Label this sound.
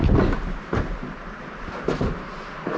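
knocks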